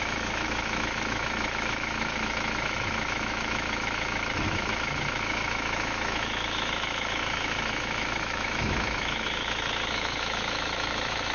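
Car engine idling steadily, heard up close at its newly fitted crankshaft pulley and harmonic balancer. It runs evenly, without the deep bottom-end knocking that the failed balancer had caused.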